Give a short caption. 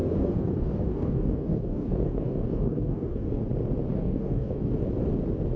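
Ocean surf washing and foaming among shoreline rocks, with wind buffeting the microphone.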